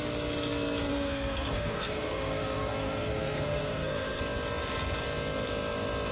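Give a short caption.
Bosch 044 external electric fuel pump running alongside the in-tank pump: a steady electric whine made of several tones.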